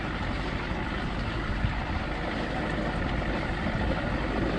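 A boat's motor running steadily, with wind and water noise.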